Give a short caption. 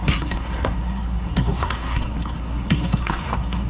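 Irregular clinks, knocks and scrapes of kitchen utensils and a bowl as raw chicken is mixed with seasoning, over a steady low hum.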